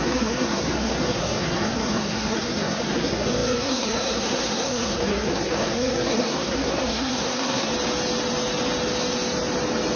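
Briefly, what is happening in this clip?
Plywood factory machinery running with a steady hum and noise. A different machine follows.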